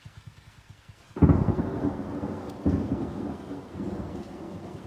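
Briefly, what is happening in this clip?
Thunderstorm.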